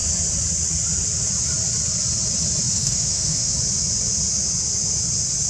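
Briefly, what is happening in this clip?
A loud, steady, high-pitched drone of cicadas in the forest canopy, with a steady low rumble beneath it.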